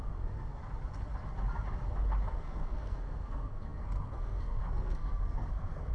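Steady low rumble of a vehicle driving, engine and road noise picked up by a dashcam.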